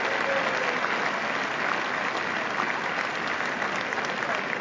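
Large arena audience applauding: a steady patter of many hands clapping, easing off a little toward the end.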